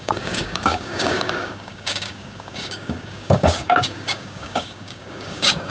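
A cat play-fighting with a hand on a blanket-covered bed: scattered light taps, scratches and scuffles, with two louder thumps a little past halfway.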